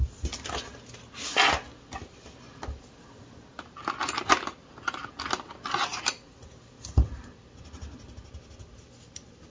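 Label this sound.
paper handling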